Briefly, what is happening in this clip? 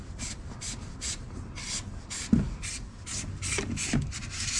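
Hand-lever grease gun being pumped.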